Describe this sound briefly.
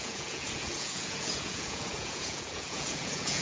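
City street traffic: car engines running and cars passing.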